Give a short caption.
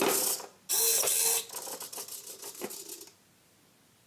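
Small hobby servo motors of a homemade useless machine whir in four short bursts as it opens its lid and pushes its toggle switch back. Between the bursts come a few sharp single clicks from the switch and the wooden lid.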